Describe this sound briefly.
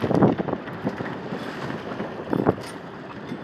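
Wind buffeting the microphone over a steady rush of sea and boat noise.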